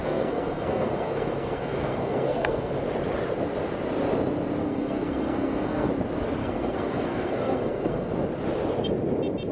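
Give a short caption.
Small single-cylinder motorcycle engine running steadily at cruising speed, with wind rushing over the helmet or handlebar microphone.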